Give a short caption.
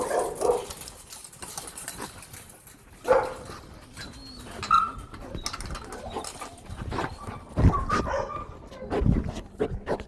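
An excited dog whining and barking in short calls as it jumps up on a person.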